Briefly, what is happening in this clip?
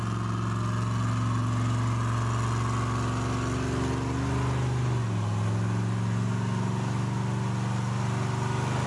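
Grave Digger monster truck's supercharged V8 running at low revs, rising and falling with short throttle blips as it creeps up the ramps into the trailer.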